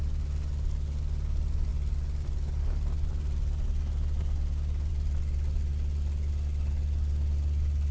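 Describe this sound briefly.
Single-engine light aircraft's piston engine and propeller running steadily at takeoff power, heard inside the cabin during the takeoff roll and climb-out.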